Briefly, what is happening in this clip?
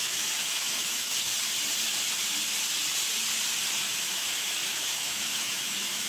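KATO model trains running on Unitrack: a steady high hiss of wheels and small motors with a faint low hum, swelling slightly a few times.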